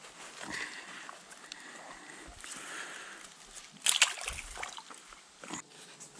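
A freshly caught roach being put into a keepnet at the water's edge: rustling and handling in the reeds, with a short splash and slosh about three and a half seconds in as the fish goes into the net.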